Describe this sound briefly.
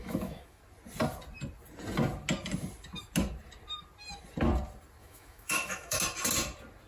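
Metal clicks and knocks of a drill bit being fitted and tightened in a drill press chuck.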